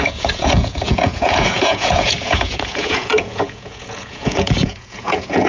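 Plastic wire-harness connectors being unclipped and pulled off a microwave's control circuit board: a run of irregular clicks, scrapes and rubbing of plastic and wires against the board.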